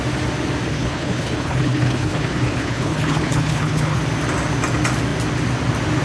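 Steady low hum and rumble of a large warehouse store, with a loaded shopping cart rolling over the concrete floor and a few light rattles and clicks about halfway through.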